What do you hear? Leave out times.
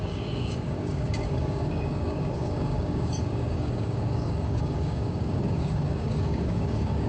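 A few sharp metallic clinks from flat steel plates being handled at a forge.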